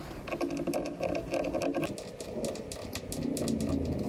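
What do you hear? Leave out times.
A steel awl scratching and pressing into walnut through the screw holes of a brass half-mortise lock plate, marking the screw positions: many small scratches and ticks over a steady hum.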